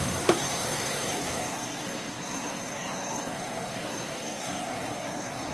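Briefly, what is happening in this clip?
Stick vacuum cleaner running steadily as its floor head is pushed back and forth over carpet.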